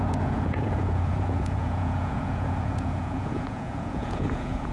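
A low, steady motor hum that fades away over the first two seconds, over outdoor background noise, with a few light clicks, the sharpest about three-quarters of a second in.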